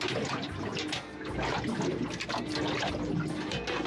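Water slapping and lapping against the aluminium hull of a small boat, with short knocks throughout and a faint steady hum underneath.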